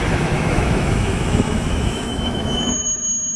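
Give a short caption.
Metra commuter train led by an EMD F40PHM-2 diesel locomotive approaching and running past.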